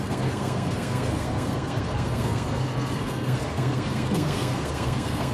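Steady low hum over a constant background noise, with one short knock about four seconds in.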